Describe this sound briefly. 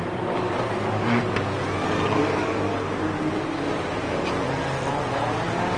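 Several stock car engines running as the cars lap the oval, their pitches rising and falling as they accelerate and pass.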